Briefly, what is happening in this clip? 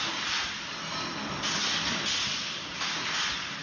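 Automatic cup packaging and counting machine running.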